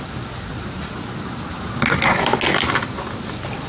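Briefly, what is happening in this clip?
Plastic measuring spoons clattering against each other as they are handled.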